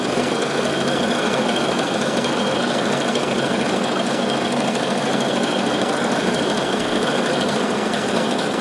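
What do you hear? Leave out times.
The main diesel engine of the FM Glacier running steadily, heard close up beside its fuel-injection gear: a loud, even, rapid mechanical clatter with a faint steady whine over it.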